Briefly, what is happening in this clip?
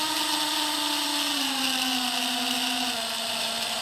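FPV quadcopter's motors and propellers whining, heard from the camera on the quad; the pitch rises and falls with the throttle.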